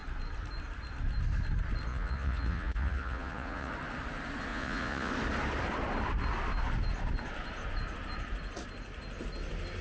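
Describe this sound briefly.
Street ambience on a walk.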